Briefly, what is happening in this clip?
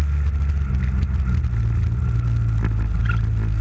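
Snowmobile engine running as it tows a sled over snow, heard from the sled under heavy rumble and scraping from the ride.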